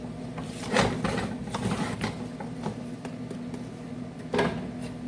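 Wooden spatula scraping and knocking against a nonstick frying pan as diced avocado, tomato and bread are stirred, a few sharp knocks standing out, the loudest about half a second in and another near the end, over a steady low hum.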